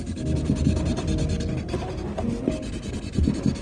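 Marker tip scribbling back and forth on cardboard, colouring in squares: a soft, irregular scratchy rubbing with small ticks.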